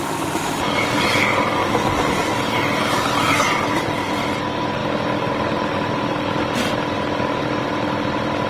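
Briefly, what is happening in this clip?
Small benchtop electric woodworking machine running with a steady motor hum as short pine blocks are fed through it to smooth them.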